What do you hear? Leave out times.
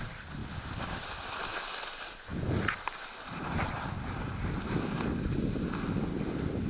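Wind rushing over the microphone of a head-mounted camera during a fast ski descent. It comes in heavy swells.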